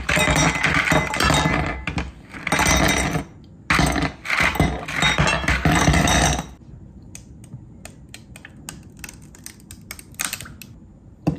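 Ice cubes clattering out of a plastic ice pack into a glass tumbler in three loud bursts over the first seven seconds, then light clicks of the ice settling in the glass.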